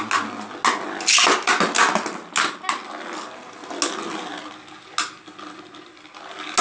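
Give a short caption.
Two Beyblade Burst spinning tops, Victory Valtryek and Xeno Xcalius, clacking against each other and rattling against the walls of a plastic basin in a run of rapid sharp clicks and knocks.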